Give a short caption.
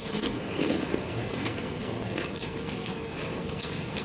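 Close-up eating sounds of fuchka (pani puri): crisp fried puri shells crunching and crackling, with a few sharp crunches.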